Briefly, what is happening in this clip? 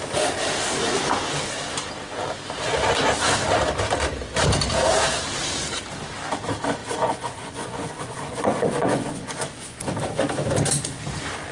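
Handling noise from taking the vented back panel off a Marshall JCM 900 valve amp head with a cordless screwdriver: scattered clicks and knocks with rubbing between them.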